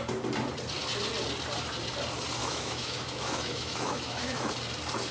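Noodles being slurped from a bowl, a long hissing slurp with a few sharper sucks in it, over a steady low hum.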